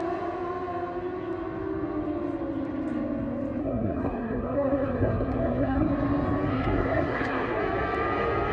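A pack of motorcycle-engined dwarf race cars running laps at high revs. Several engines are heard at once, their pitch falling and rising as the cars lift for the turns and accelerate out of them.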